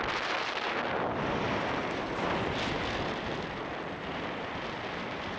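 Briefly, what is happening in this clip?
Wind rushing over the camera microphone from the airflow of paraglider flight.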